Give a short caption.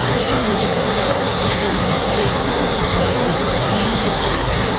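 Small waterfall pouring over rock ledges into a stream pool: a steady, unbroken rushing of water.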